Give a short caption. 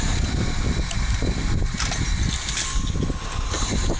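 Oldsmobile Alero's 3400 V6 idling steadily at just over a thousand rpm, just jump-started after sitting, with a steady high whine over the engine note. Scattered knocks and thumps come through it, mostly in the first part.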